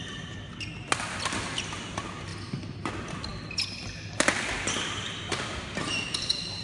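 Badminton rally: rackets strike the shuttlecock with sharp cracks every second or two, with short high squeaks of shoes on the court floor between shots.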